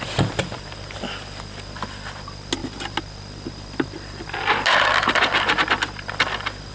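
Drained, water-soaked extruded fishing pellets poured from a plastic bucket into a plastic bait bowl. They make a dense pattering rattle starting about four and a half seconds in and lasting about two seconds. Before it come a few light knocks of plastic buckets being handled.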